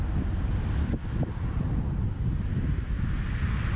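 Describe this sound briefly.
Car driving through town streets: a steady low rumble of engine and road noise.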